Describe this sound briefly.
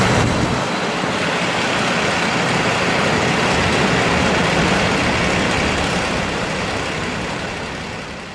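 Steady urban road traffic: engines and tyre noise from passing cars and trucks.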